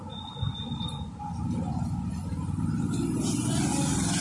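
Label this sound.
vehicle horn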